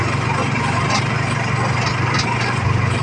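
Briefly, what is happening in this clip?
Small motorcycle engine running at a steady speed while riding, a constant low drone.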